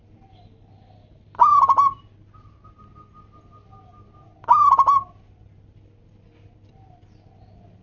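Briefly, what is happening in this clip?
Zebra dove (perkutut) cooing.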